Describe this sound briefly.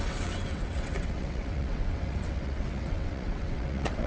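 Steady low mechanical rumble of indoor range machinery.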